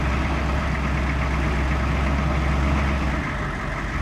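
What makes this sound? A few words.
truck engine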